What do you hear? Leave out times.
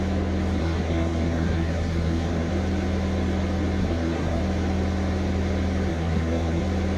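Bobcat skid-steer loader's engine running at a steady, unchanging speed, a loud, even low drone.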